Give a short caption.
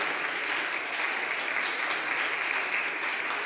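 Audience applauding, starting all at once and going on steadily.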